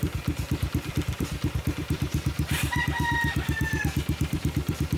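Yamaha Sniper 135's single-cylinder four-stroke engine idling, a steady putter of about twelve beats a second. About three seconds in, a rooster crows once: one long call that falls in pitch at its end.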